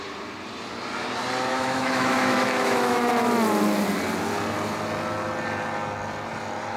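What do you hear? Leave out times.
A group of propeller-driven radio-controlled 3D aerobatic model planes flying together, several engine notes overlapping.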